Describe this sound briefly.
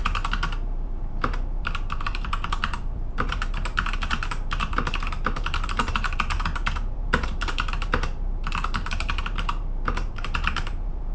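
Typing on a Machenike K600 mechanical keyboard with Alpha Brown switches and PBT keycaps: rapid key clicks in runs, broken by short pauses.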